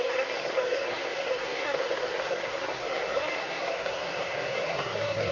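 Cordless reciprocating saws running steadily as their blades cut through a pressure-treated 4x6 timber. A lower hum joins about four seconds in and stops just before the end.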